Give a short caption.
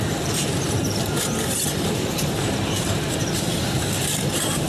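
Metal spatulas scraping across a stainless-steel ice-cream cold plate, pushing frozen ice cream into rolls, in short uneven strokes.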